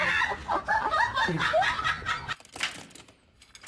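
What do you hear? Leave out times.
People laughing heartily in quick, overlapping peals.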